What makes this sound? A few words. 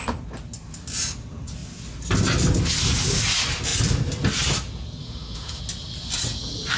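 cordless drill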